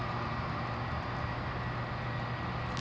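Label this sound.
traffic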